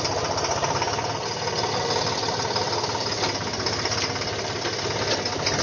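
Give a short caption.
Eicher 485 tractor's three-cylinder diesel engine running steadily at working revs while pulling a disc harrow.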